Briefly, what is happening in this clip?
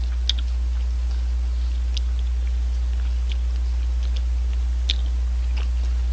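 A spoon stirring and scraping through shaved milk ice in a plastic cup, with scattered light clicks of the spoon against the cup. A steady low hum runs underneath.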